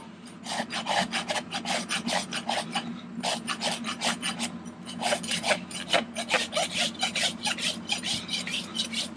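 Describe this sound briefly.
A farrier's rasp filing a horse's hoof: a few scattered scrapes.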